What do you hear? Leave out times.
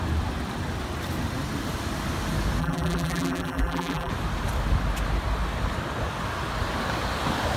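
City street traffic: cars passing on the road, a steady noise with a low rumble.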